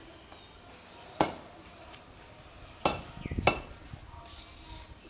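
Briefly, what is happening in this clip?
Several sharp knocks at irregular intervals, each a short crack with a brief ring.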